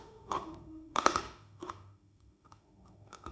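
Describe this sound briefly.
Hard, chalky clay pieces being bitten and chewed close to the microphone.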